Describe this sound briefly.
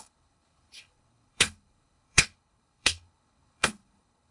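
Plastic building bricks being handled and snapped together by hand: scattered small clicks and rustles.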